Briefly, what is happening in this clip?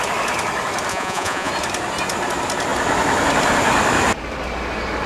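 G-scale model trains rolling along outdoor garden-railway track: a steady running noise of wheels on the rails and motor hum.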